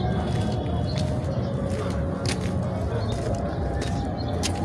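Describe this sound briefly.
Street background noise with faint distant voices and scattered sharp clicks and footsteps from walking along a dirt lane.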